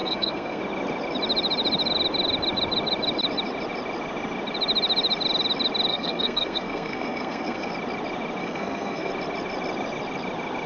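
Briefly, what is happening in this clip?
Insects singing: a steady high continuous trill runs throughout.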